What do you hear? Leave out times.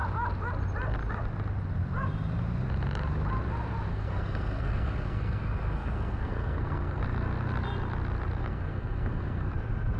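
Car engine and road noise heard from inside a moving car in town traffic.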